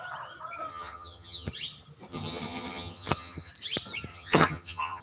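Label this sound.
goat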